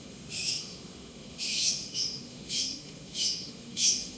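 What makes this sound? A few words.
bird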